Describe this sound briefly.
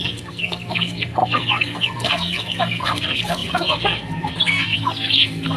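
A flock of free-range native chickens clucking and calling, with many short high calls overlapping continuously and a few louder single calls standing out.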